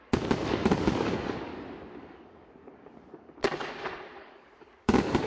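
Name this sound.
firework cake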